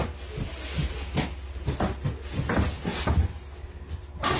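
Kitchen items being set down and handled on a wooden tabletop, a plastic cutting board among them: a series of short knocks and clatters, with a brief rustle of a plastic bag a little before the end.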